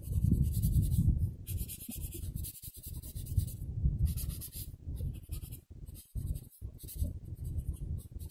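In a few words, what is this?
marker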